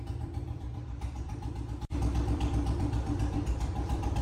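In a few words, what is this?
motorcycle engine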